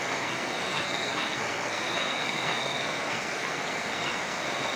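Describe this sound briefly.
Heavy rain, a steady dense hiss of downpour.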